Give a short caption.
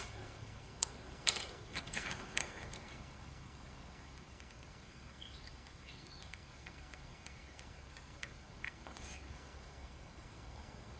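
Light clicks and taps of thin plastic model-kit wall panels being handled and pressed together on a cutting mat.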